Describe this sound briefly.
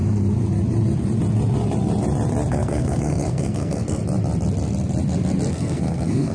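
Several racing touring car engines idling loudly at low speed. The pitch rises and falls several times as the throttle is blipped.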